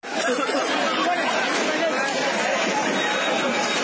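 A crowd of many people talking and calling out at once, with one sharp crack about two seconds in.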